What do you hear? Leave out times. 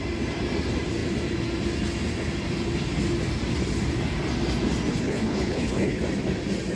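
Norfolk Southern freight train's mixed cars (tank cars, covered hoppers and gondolas) rolling past close by at a steady pace, steel wheels running on the rails, with a steady low tone under the wheel noise.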